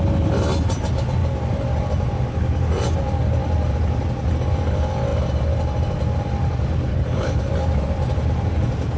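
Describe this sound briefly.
A queue of motorcycles idling and rolling slowly past, their engines running steadily, with the pitch rising and falling as riders open and close the throttle. A few short sharp clicks sound over the engine noise.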